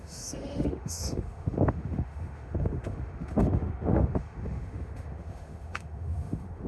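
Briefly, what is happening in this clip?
Jeep Wrangler door latch clicking as the outside handle is pulled and the door swings open, with a steady low rumble of wind and phone handling.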